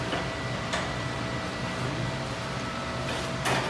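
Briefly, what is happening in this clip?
Steady mechanical rush and hum of crematory machinery around a hot cremation retort, with a few sharp knocks.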